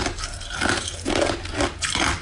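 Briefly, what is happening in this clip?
A person biting and chewing mouthfuls of crushed, frosty ice: a fast, continuous run of crunches with brief lulls between mouthfuls.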